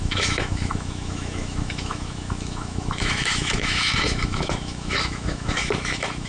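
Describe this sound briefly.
White mailing envelope being handled and opened by hand: spells of crinkling and rustling packaging.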